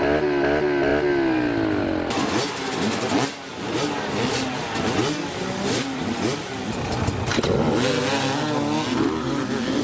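Several dirt bike engines idling and being revved at once, their pitches rising and falling over one another. The sound changes abruptly about a quarter of the way in, to a busier jumble of engines.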